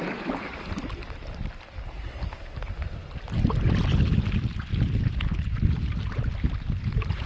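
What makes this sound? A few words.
wind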